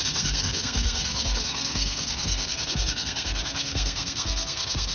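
Sandpaper rubbed by hand over a painted wooden crate in quick, even back-and-forth strokes, about two a second: a steady scratchy rasp as the paint is sanded back to the wood for a distressed look.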